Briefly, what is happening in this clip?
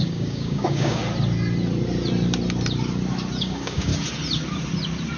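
Chickens clucking over a steady low hum.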